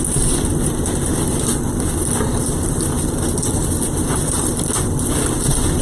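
Light rustling and crackling of artificial pine branches and wired berry stems being twisted together by hand, over a steady background hiss.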